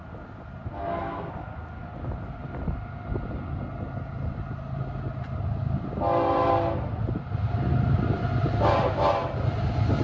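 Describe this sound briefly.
Horn of an approaching Florida East Coast Railway freight train, led by GE ES44C4 diesel locomotives: four blasts, the last the longest and loudest, over the steady low rumble of the locomotives.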